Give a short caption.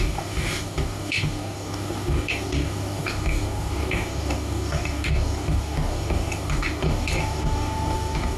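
Silicone spatula stirring chocolate pieces in a glass bowl.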